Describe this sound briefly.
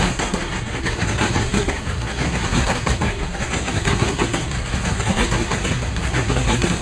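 Freight train of Herzog ballast hopper cars rolling past at close range, with steel wheels clicking over the rail joints.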